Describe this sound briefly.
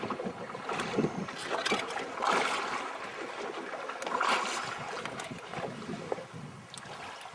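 Sea water sloshing and slapping against a small boat's hull, with wind on the microphone and scattered knocks, over a faint steady hum.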